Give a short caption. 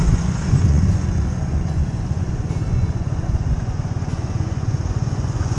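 Small motorcycles riding along a dirt road, engine running steadily, heard from on board with a low rumbling noise of wind on the microphone.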